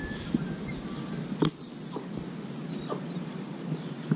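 Forest night ambience: insects buzzing steadily at a high pitch, with a few brief high whistle calls. A single sharp knock comes about one and a half seconds in, louder than everything else.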